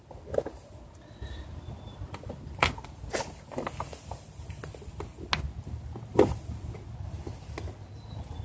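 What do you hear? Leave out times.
Scattered sharp clicks and taps of a hand punch pressed into the plastic of a cold air intake tube and airbox, marking four spots to drill, over a faint low rumble.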